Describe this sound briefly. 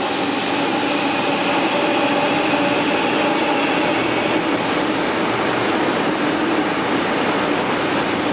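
Sydney Trains double-deck electric train running past.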